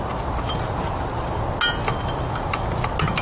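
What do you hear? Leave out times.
Light metal clicks and knocks of a Johnson 9.5 HP outboard's lower unit being fitted up onto the midsection by hand.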